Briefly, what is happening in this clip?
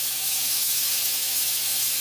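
New York strip steaks sizzling in a hot ridged grill pan: a steady hiss of searing meat and fat, with a steady low hum underneath.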